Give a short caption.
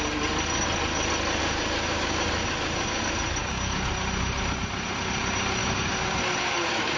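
JCB backhoe loader's diesel engine running steadily while the backhoe arm lifts a water main pipe.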